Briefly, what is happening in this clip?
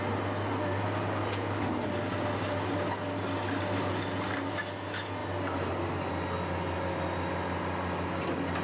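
Hitachi Zaxis 470 excavator's Isuzu diesel engine running under load, its pitch shifting as the hydraulics swing the boom and work the demolition grab.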